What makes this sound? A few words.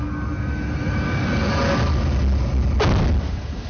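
stage effects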